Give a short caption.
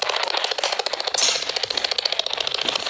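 Two-channel spirit box sweeping the AM/FM band.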